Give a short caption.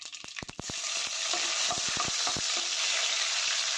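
Mustard seeds spluttering in hot oil for a tadka, a quick run of sharp pops.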